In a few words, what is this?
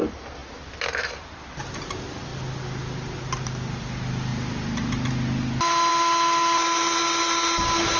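cordless drill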